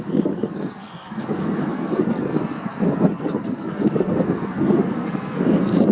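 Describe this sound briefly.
Wind buffeting the microphone in irregular gusts, a loud low rumble that swells and dips.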